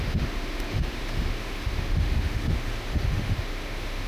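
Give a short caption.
Spring roll pastry being rolled up by hand on a plate.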